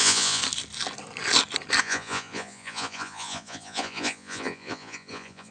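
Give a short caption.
Close-miked eating: crunching bites of breaded, deep-fried cheese tonkatsu and wet chewing.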